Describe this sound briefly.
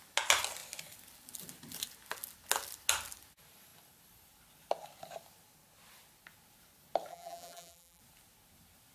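A metal spoon scraping and clicking against a bowl as it stirs a thick cream-cheese and chocolate mixture.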